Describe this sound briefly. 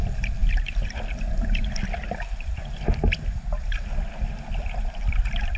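Underwater sound of water moving and bubbling around a camera, with scattered short clicks.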